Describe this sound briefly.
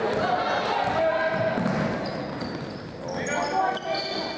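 Basketball game in a gymnasium: the ball bouncing on the hardwood floor and players' sneakers on the court, with voices calling and shouting throughout, echoing in the large hall.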